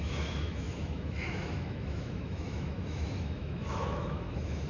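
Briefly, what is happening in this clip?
A man breathing hard through a seated dumbbell shoulder press.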